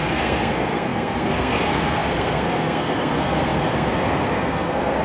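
A train running: a steady, loud rumble and rushing noise that holds even throughout.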